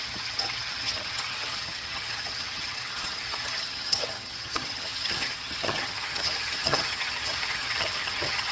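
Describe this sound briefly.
Chicken and vegetables sizzling in oil in a hot pan, stir-fried with steady frying hiss.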